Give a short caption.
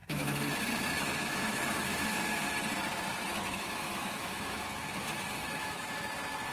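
R2-D2 dome drive motor running, its 3D-printed plastic spur gear turning the dome's plastic ring gear: a steady whine over gear noise.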